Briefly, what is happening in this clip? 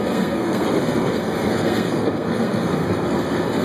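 Steady rush of tyres on a rain-soaked road, heard from inside a moving car in heavy rain.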